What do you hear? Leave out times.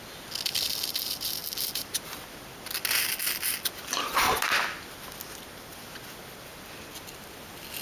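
A pointed tool scraping and picking at a soft cuttlefish-bone mould to free a cast bronze ring. There are several bursts of gritty scratching.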